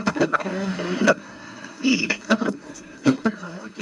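Unintelligible, radio-like voice sounds with pitch sliding up and down, over a low steady hum; louder for the first second or so, then quieter and more broken.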